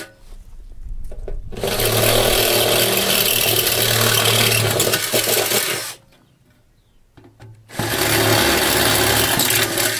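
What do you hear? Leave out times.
Cordless drill with a step bit enlarging bolt holes in a metal bucket seat shell: a few short trigger blips.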